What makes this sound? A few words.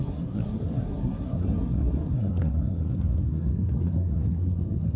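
jet airliner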